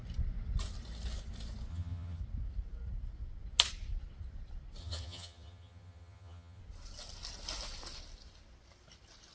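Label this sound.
dry twigs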